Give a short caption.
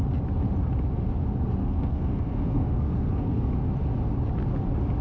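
Steady road noise of a car driving on the interstate: an even, unbroken low rumble of tyres and engine.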